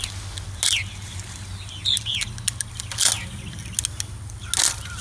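Utility knife cutting through strands of plastic snake netting: a few sharp snips and clicks, the loudest about a second, three and four and a half seconds in, over a low steady hum.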